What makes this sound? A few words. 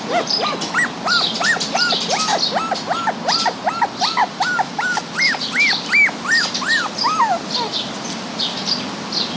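puppy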